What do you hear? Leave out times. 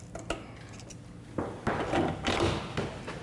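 Metal parts of a lens projector's bayonet mount being handled.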